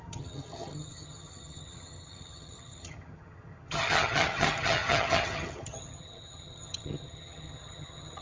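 Suzuki GSX-R750's starter cranking the engine for about two seconds without it catching, between two stretches of a steady high whine as the ignition is switched on and the fuel system primes. The engine fails to start because the battery is dead.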